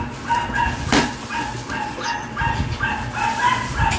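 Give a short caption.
Cardboard carton being opened by hand: packing tape pulled off and flaps handled, with sharp clicks and scrapes. A dog barks and yips over and over.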